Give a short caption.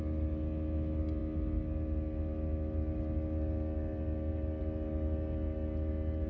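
Airliner engines running steadily at takeoff thrust, heard from inside the cabin as the aircraft lifts off and climbs: a deep rumble with several steady tones over it.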